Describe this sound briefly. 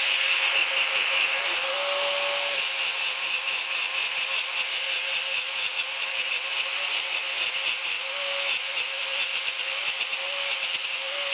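Angle grinder running with a steady high whine, its disc grinding grooves into a flat steel bar with a hiss of grinding. The whine's pitch wavers slightly a few times.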